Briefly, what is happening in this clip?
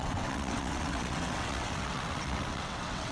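Road traffic on a town street.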